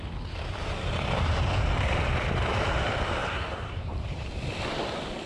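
Skis sliding and scraping over groomed snow, a hiss that swells about one and a half seconds in and eases off again by about four seconds, under a low rumble of wind buffeting the camera microphone.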